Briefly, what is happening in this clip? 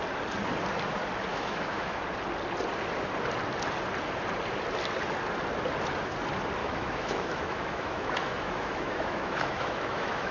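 Steady rush and lapping of water in a shallow pool, with a few small splashing clicks now and then.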